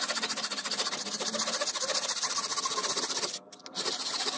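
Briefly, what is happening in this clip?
Hand saw cutting through an old wooden hatchet handle flush with the rusty head, sawing off the handle so it can be removed from the eye.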